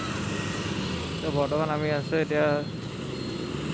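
Motor scooter engine running with a steady low hum. A man's voice speaks briefly over it in the middle.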